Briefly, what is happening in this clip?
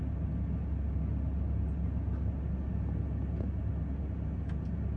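Tractor engine running steadily under way.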